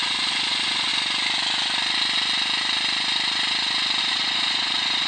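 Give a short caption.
Air-powered Snap-on vacuum brake bleeder running, a loud steady hiss of compressed air through the tool, drawing brake fluid and trapped air out through the caliper's bleeder fitting.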